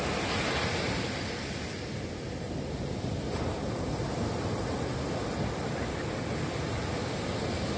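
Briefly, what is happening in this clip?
Ocean surf breaking on a sand beach: a steady rumble and wash of waves.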